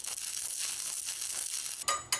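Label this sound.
metal rasping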